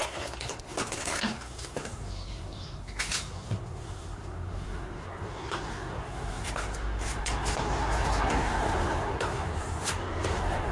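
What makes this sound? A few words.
food handling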